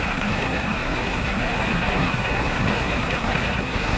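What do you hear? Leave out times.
A truck engine running steadily.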